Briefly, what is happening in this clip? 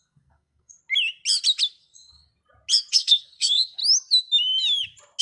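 Young oriental magpie-robin singing loudly and without let-up.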